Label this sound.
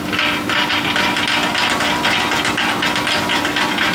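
bolt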